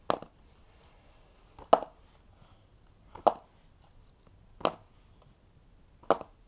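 A marker being flipped and landing, five sharp knocks about a second and a half apart.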